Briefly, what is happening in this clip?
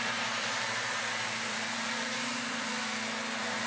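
John Deere 7530 tractor's six-cylinder diesel engine running steadily under load while mowing, with the whir of its front and rear disc mowers cutting grass.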